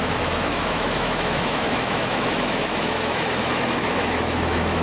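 British Rail Class 165 diesel multiple unit pulling into the platform and sliding past: a steady rush of wheels on rail with the diesel engines' low drone, which grows about three and a half seconds in.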